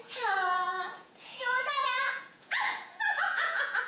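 A high-pitched human voice making wordless calls in several bursts, its pitch sweeping up and down.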